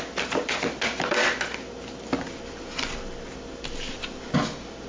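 A deck of oracle cards being shuffled and handled: a quick run of light card clicks and flicks for the first second and a half, then a few separate taps.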